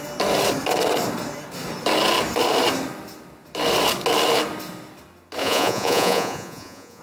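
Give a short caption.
Canon X-710 colour pen plotter printer drawing straight lines: its stepper motors drive the pen carriage and paper roller in repeated short bursts of whirring and buzzing, with brief pauses between strokes.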